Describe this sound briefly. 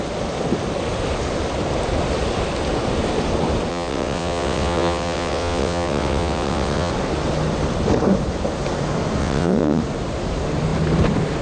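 Wind on the microphone over surf and breaking wakes.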